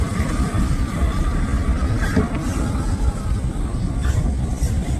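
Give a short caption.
Road traffic passing: a steady rumble and tyre noise from cars on a road. Under it is a faint whine from a scale RC crawler's electric motor as it drives through grass.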